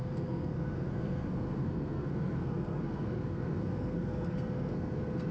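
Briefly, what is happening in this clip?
Cabin noise of a Boeing 737 MAX 8 climbing out after takeoff: the steady rush of airflow and its CFM LEAP-1B engines heard from a window seat, with a steady mid-pitched tone running through it.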